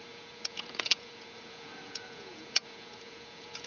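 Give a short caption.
A glass wine bottle handled and turned slowly in the hands: scattered small, sharp clicks and taps of fingers and a ring against the glass, over a faint steady hum.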